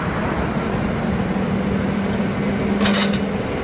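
CAT P5000 forklift's engine running steadily while the hydraulics lift the mast and forks. A brief hiss sounds about three seconds in.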